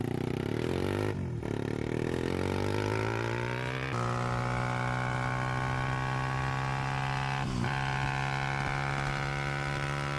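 110cc pit bike's single-cylinder four-stroke engine at full throttle. Its pitch climbs with a short drop about one and a half seconds in as it shifts up, then holds a steady high pitch at top speed, about 50 mph, with one brief dip later on. Wind noise runs underneath.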